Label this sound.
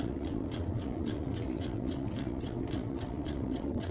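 ticking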